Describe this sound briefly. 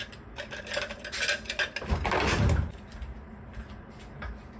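Cutlery and kitchen utensils clinking and clattering as they are picked up and laid into a plastic drawer organiser tray, in irregular clicks and clusters of clatter.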